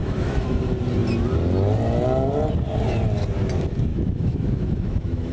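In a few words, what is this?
motorcycle engine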